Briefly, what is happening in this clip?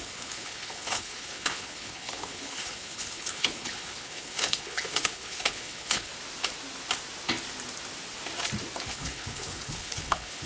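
Fillet knife cutting through a northern pike's flesh along the Y bones on a cutting board: soft, irregular clicks and ticks.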